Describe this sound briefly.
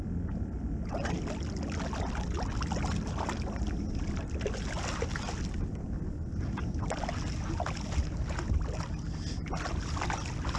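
Water lapping against a small fishing boat's hull with wind on the microphone, and a run of crackling splashes as a hooked shark thrashes at the surface beside the boat.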